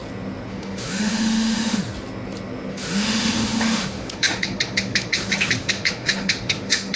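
A small electric motor whirs up, runs for about a second and winds down, three times. From about four seconds in, a quick run of sharp clicks follows, roughly three a second.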